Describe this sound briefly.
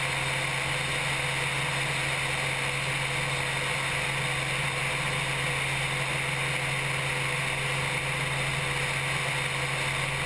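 Helicopter in steady forward flight: constant engine and rotor noise with a low hum and a broad rush of air, unchanged throughout. Heard through a camera mounted on the outside of the fuselage.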